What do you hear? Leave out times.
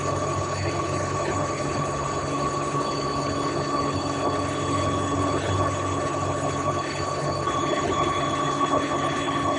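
Creality FDM 3D printer running a print: its stepper motors and cooling fans make a steady mechanical whine and whir, with several held tones.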